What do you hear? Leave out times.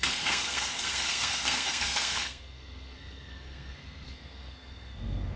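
Arc welding on the steel frame: two steady crackling hisses.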